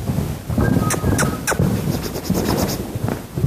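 Young Hanoverian mare cantering loose on an indoor arena's sand, her hoofbeats dull thuds. About a second in come three sharp clicks in quick succession, then a brief dry rattle.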